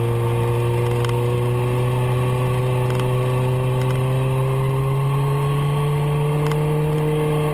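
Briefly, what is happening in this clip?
BMW K1300R motorcycle's inline-four engine heard from on the bike under way, with wind rush.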